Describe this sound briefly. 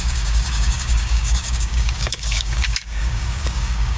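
Coloured pencil rubbing back and forth on sketchbook paper as a small area is shaded in, with a low rumble underneath.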